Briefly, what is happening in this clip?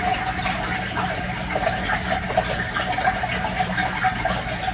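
Aquarium water pump or filter running: a steady trickle and wash of moving water with an even hum, broken by a few sharp clicks scattered through.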